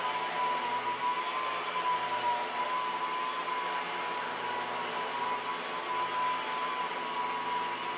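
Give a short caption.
Electric angle-grinder-style sander-polisher with a foam backing pad, running at speed and sanding the surface of a surfboard: a steady high whine over the hiss of the disc on the board.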